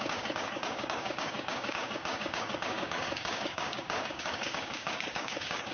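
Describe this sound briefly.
Small-arms gunfire.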